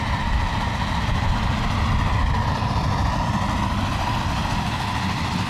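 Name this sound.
miniature train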